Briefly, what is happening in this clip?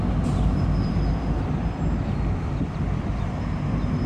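Road traffic at a busy intersection: cars and trucks passing and idling, with a steady low hum under it.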